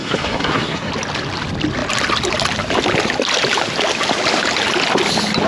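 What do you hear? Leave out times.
Steady outdoor noise of wind and water along rocks, with many small clicks and scrapes from a landing net pole and fishing rod being handled while a fish is landed.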